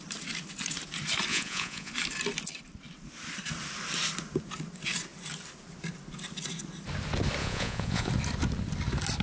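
Small fire of wood shavings, cattail fluff and grass crackling faintly as it catches, with scattered pops and snaps. A single knock comes about three quarters of the way through, as a low background rumble sets in.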